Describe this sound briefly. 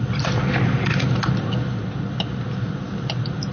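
Irregular clicks of a computer keyboard and mouse, single or a few in quick succession, over a faint low steady hum.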